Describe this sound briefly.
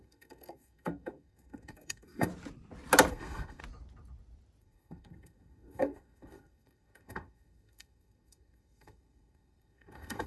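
Handling noise of hands working electrical wire and tools: irregular clicks, knocks and rustles.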